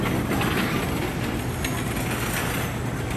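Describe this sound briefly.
Busy airport concourse ambience: a steady low hum with footsteps and the wheels of rolling suitcases on the tile floor.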